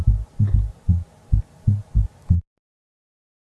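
A window slams shut with one sharp bang at the start, over a rapid low thumping of about three to four beats a second. The thumping stops abruptly about two and a half seconds in, and the sound cuts to silence.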